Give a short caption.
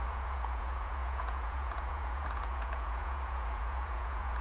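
Computer mouse clicking.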